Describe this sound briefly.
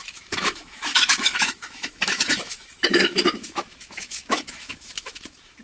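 Plates, bowls and plastic containers being set one after another into a plastic dish-drying rack: irregular clinks, knocks and clatters.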